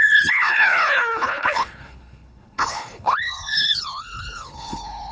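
A toddler's high-pitched playful squeals: a long shriek right at the start that breaks into falling, laugh-like squealing, then a second long squeal about two and a half seconds in that slides down in pitch.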